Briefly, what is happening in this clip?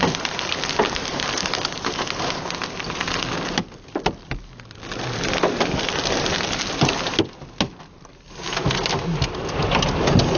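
Hail just over golf-ball size and heavy rain pelting down from a tornadic supercell, with sharp cracks of single hailstones striking.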